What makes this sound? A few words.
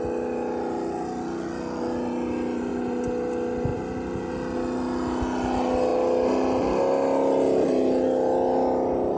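RC car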